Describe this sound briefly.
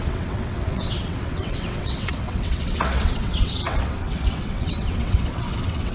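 Outdoor ambience: a steady low rumble with scattered faint, short chirps, like small birds, and a few sharp clicks.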